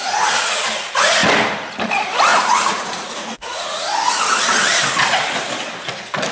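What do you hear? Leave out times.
Electric RC short course truck with a brushless motor, whining up and down in pitch as the throttle is worked, with several sharp knocks as the truck hits bumps and the track surface.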